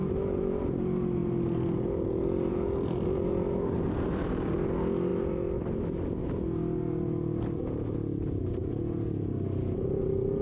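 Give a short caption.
Motorcycle engine running on the move, its pitch rising and falling again and again as the throttle opens and closes, over a steady rush of wind and road noise.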